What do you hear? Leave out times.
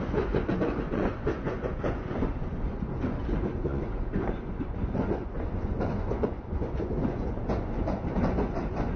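Double-decker passenger coaches rolling past over the station pointwork: a steady wheel rumble with clicks and knocks from the rail joints.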